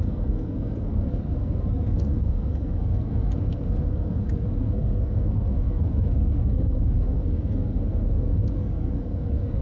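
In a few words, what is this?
car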